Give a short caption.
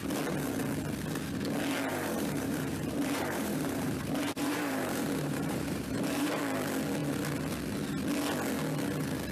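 Triumph Thruxton 1200's parallel-twin engine running through a TEC Raider stainless 2-into-1 exhaust.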